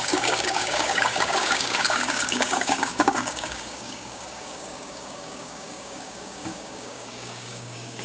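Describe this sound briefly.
Toilet flushing.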